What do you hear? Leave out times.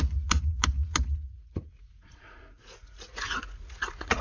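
Backed-up wastewater spilling and splashing from an opened cast-iron sewer cleanout.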